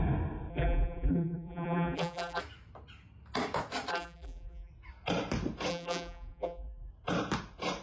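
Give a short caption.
Modded Nerf Rival Takedown pump-action blaster, fitted with an upgraded spring, being primed and fired again and again: about seven bursts of two to four sharp plastic clacks from the pump slide and plunger firing.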